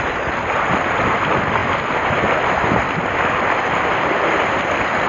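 Steady sea and wind noise: waves washing against concrete breakwater blocks, with wind buffeting the microphone.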